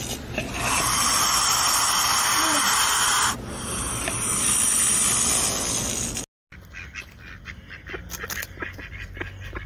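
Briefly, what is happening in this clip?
Bird calls.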